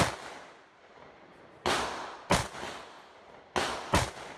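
Rifle shots fired from a shoulder-held semi-automatic rifle: five sharp reports with echoing tails, one near the start and then two quick pairs about half a second apart.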